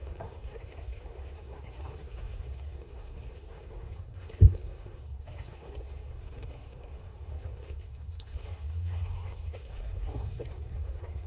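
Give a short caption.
Diesel fuel pouring in a steady stream from a truck fuel tank's open drain and splashing into a tub below. A few sharp knocks sound over it.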